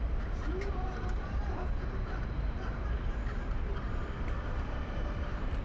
Paul-Thiede Ufer, Mitte, Berlin, Germany - black waters
construction works behind me and across the river Spree at S-Bahn station Jannowitzbrücke, red brick walls twinkle as sun reflects with filigree river waves pattern, spoken words
Sonopoetic paths Berlin